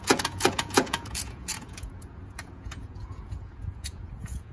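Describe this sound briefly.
Hand ratchet with an 8 mm socket clicking as it backs out the bolts holding an A/C condenser fan motor.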